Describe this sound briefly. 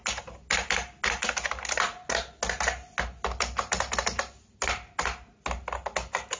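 IBM Model M buckling-spring keyboard (1989) being typed on fast: a dense run of sharp, loud key clicks.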